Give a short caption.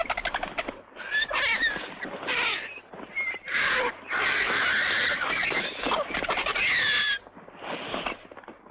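A crowd of vultures squabbling over a carcass: harsh hisses, grunts and squeals in quick bursts one after another.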